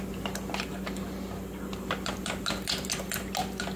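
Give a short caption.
Chopsticks beating raw eggs in a stainless steel mixing bowl, clicking and scraping against the metal side.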